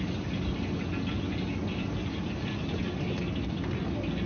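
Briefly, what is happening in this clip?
Steady background din of street traffic and engines.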